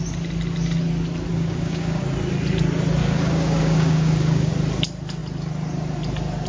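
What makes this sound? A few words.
engine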